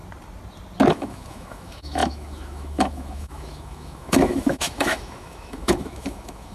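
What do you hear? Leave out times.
Scattered clicks and knocks of a socket wrench working on bolts and of the hard plastic seat-area bodywork of a Yamaha Aerox scooter being handled.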